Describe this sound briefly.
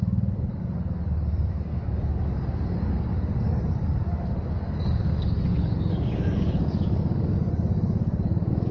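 Go-kart engine running hard during a lap, heard from an onboard camera, its level rising and falling repeatedly, with a few brief high squeals.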